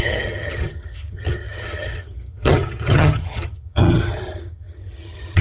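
Ribbed plastic toilet outlet tube being pushed and twisted into an old 3-inch drain pipe as a friction fit: plastic rubbing and scraping against the pipe, with several sharp knocks in the second half.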